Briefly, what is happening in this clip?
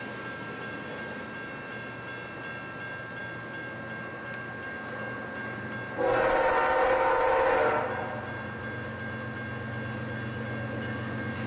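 BNSF diesel freight locomotives' multi-chime air horns sounding four separate blasts.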